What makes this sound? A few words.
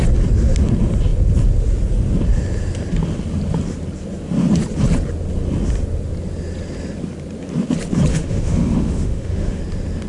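wind noise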